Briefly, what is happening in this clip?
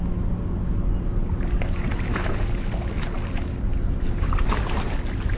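Steady low hum of the small boat's outboard motor running, with wind rumble.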